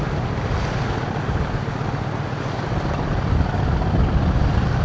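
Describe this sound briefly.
A British Rail main-line diesel locomotive hauling a passenger train passes along the sea wall. Its engine grows steadily louder over the noise of wind and breaking waves.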